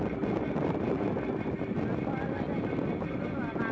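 A road vehicle in motion: steady running and road noise, with wind buffeting the microphone. Faint voices can be heard under it.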